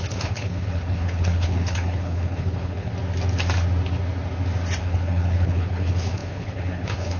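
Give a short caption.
A steady low mechanical hum, likely from a motor or kitchen appliance, with a few soft paper crinkles and taps as dough balls are set into a paper-lined baking pan.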